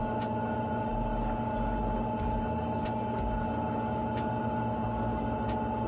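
Steady mechanical hum holding several constant tones, with a few faint clicks scattered through it.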